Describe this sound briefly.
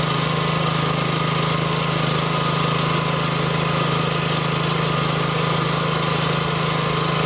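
Riding rice transplanter's engine running steadily as it plants seedlings in a flooded paddy.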